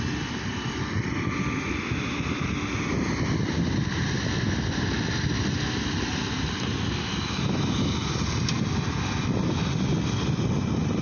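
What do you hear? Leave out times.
Sany SY140 excavator's diesel engine running steadily under load as it digs and swings, a continuous low rumble.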